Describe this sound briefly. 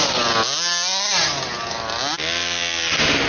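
Small 29cc two-stroke gas engine of a 1/5-scale HPI Baja 5T-style RC truck, revving up and dropping back over and over as the truck is driven hard.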